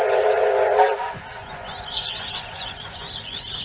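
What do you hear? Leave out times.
Whistle of a Victorian Railways J class steam locomotive.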